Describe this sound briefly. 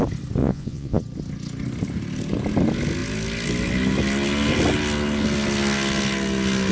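Belite ultralight airplane's engine and propeller running as the plane rolls along the ground and taxis toward the listener, growing steadily louder.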